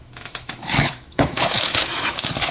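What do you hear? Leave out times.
Cardboard shipping case being opened by hand: flaps dragged and packing paper crinkled in several stretches of rustling and tearing, with a few sharp knocks against the box.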